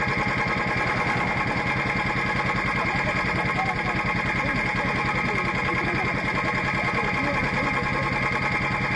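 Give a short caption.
Motorcycle engine idling close by, loud and steady, with an even rapid pulse.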